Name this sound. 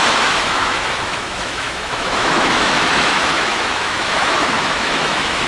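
waves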